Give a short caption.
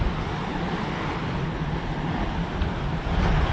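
Steady vehicle noise: a low, wavering rumble with hiss above it.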